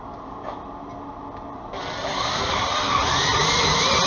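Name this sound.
cordless drill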